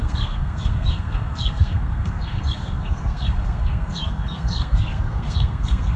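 A small bird chirping over and over, short falling chirps about two or three a second, over a steady low rumble.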